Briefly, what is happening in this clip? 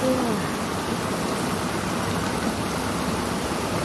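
Steady rushing of river water flowing over rocks, a constant even hiss with no break.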